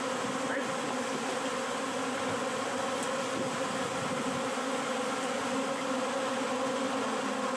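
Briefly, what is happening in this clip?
A large honeybee swarm in flight: the steady, dense hum of many bees buzzing together in the air around the hive.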